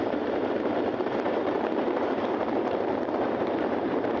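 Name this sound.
motorcycle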